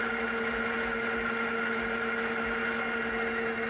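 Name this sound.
nut milk maker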